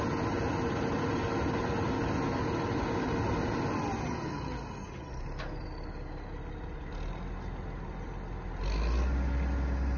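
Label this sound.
crane engine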